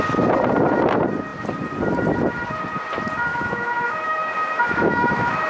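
Boeing 737's twin jet engines running at high thrust as the airliner lifts off and climbs, under strong wind gusts buffeting the microphone, the loudest in the first second and again near the end. Steady high tones step between a few pitches above the engine rumble.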